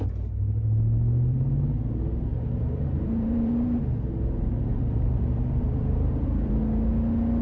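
Cabin noise inside a 2020 Toyota Sequoia TRD Pro under way: a steady low rumble from its 5.7-litre V8 and the road that comes up suddenly at the start, with engine tones that rise and fall as it pulls. The new Corsa cat-back exhaust is hardly heard through the cabin soundproofing.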